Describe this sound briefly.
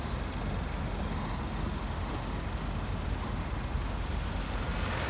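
Steady low rumble of urban street traffic.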